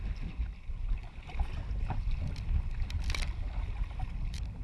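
Wind rumbling on the microphone over water splashing and sloshing around a sea kayak paddled through choppy waves, with a few short, sharp splashes from the paddle strokes.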